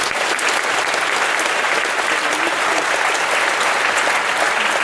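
Theatre audience applauding: a dense, steady clatter of many hands clapping.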